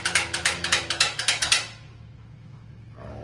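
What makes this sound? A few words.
chain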